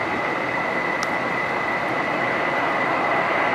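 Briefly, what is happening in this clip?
Airbus A320 jet engines running at low power, a steady rushing noise with a high whine through it, as the airliner rolls out along the runway after landing.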